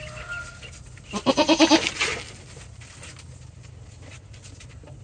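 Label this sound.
goat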